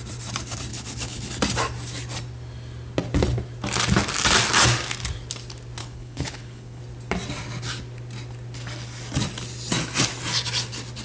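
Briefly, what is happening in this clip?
A large kitchen knife scraping and sawing through paper tape along a cardboard box seam.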